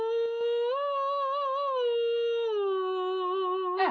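A woman's voice humming a slow, unbroken legato line. It glides up a step about a second in, holds with a light vibrato, then slides down in two steps, each note joined to the next by a small portamento with no break in the sound.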